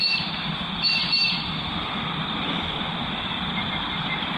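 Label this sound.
bird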